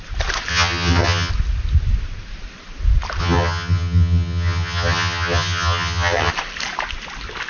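Water sloshing and splashing in several short bursts over a gusting low rumble of wind on the microphone.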